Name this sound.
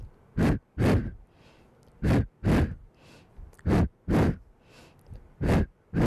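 breathing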